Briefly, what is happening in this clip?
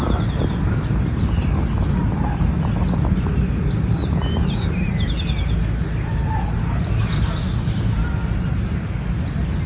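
Outdoor evening ambience.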